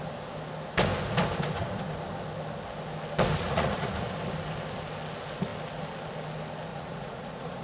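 Aerial firework shells bursting with two sharp booms about two and a half seconds apart, each followed by a few softer reports. A steady low hum runs underneath.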